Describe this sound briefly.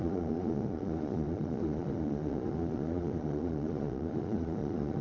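Saab 340B's General Electric CT7 turboprop engines running steadily while the aircraft taxis, heard inside the cabin: an even drone with a constant high whine over it.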